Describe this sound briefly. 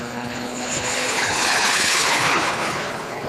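Turbine engine of a large-scale model F9F Panther jet making fast passes.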